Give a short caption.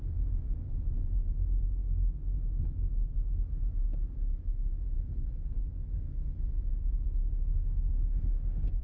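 Car driving, heard from inside the cabin.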